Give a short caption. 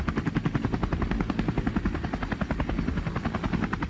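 Helicopter rotor and engine noise heard from aboard the helicopter: a steady, rapid blade chop that holds even throughout.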